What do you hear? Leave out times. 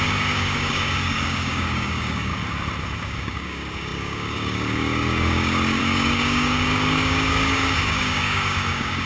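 Aprilia Tuono's 60-degree V-twin engine on the move through a run of corners, its pitch rising and falling again and again as the throttle is rolled on and off. Wind rushes steadily over the microphone.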